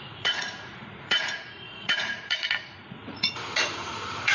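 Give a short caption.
Hammer striking a square iron bar held in a steel bending jig.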